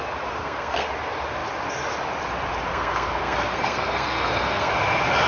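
A train passing nearby, its rolling noise growing steadily louder, with faint thin high squeals over it.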